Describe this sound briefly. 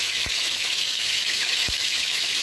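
Whole small brinjals (baby eggplants) sizzling as they fry in hot oil in a metal pan: a steady loud hiss with scattered clicks and scrapes of a spatula stirring them.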